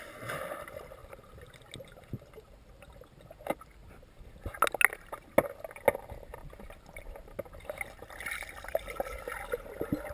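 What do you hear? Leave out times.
Muffled water sounds heard from underwater in a swimming pool, sloshing and gurgling as a dog dives and paddles, with scattered sharp clicks and knocks.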